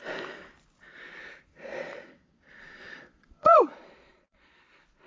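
A hiker's footsteps, several short crunching steps. About three seconds in comes one short, loud cry that rises and then drops in pitch.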